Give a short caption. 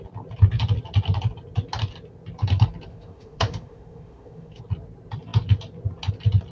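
Typing on a computer keyboard: quick, irregular key clicks in short bursts.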